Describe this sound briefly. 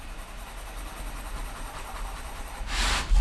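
Coloured pencil faintly scratching on paper in small circles with light pressure.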